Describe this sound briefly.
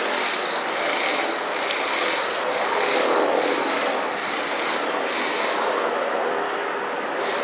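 UH-60 Black Hawk helicopter flying past at a distance: a steady rotor and turbine rumble.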